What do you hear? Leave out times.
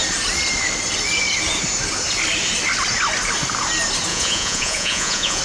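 Rainforest ambience busy with calls from many different birds: chirps, whistles and sweeps overlapping.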